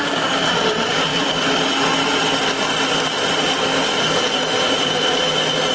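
Personal bullet-style blender running steadily, its motor blending a smoothie of frozen fruit, vegetables and spinach. It is a loud, even whir with a high whine over it.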